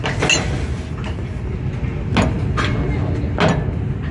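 Drinking glasses clinking and knocking against each other and the shelf as they are picked up and handled, a few sharp clinks over a steady low store hum.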